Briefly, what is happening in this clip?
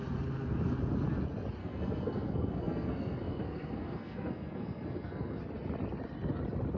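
Embraer KC-390 Millennium military transport jet taking off and climbing away, its twin turbofan engines at takeoff power.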